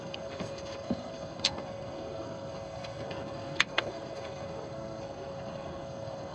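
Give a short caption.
Steady hum of an electric trolling motor under wind and water noise on a bass boat.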